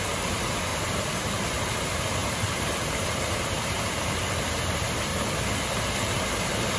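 Steady rush of a waterfall pouring over a stepped concrete weir into a stream: an even, unbroken hiss with nothing else standing out.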